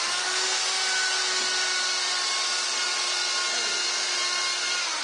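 Corded handheld electric power tool switched on and spinning up, then running steadily on a plywood panel with a high whine over a loud hiss. It winds down near the end.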